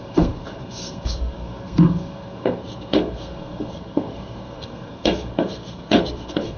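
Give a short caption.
White chalk writing on a green chalkboard: clusters of sharp ticks and short scratches as the strokes hit and drag across the board, with quiet pauses between characters.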